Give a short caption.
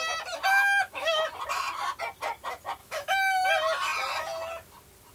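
Domestic hens calling.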